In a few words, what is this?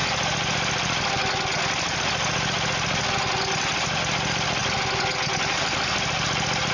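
edger engine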